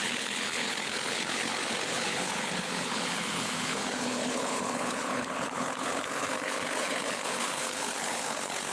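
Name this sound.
go-kart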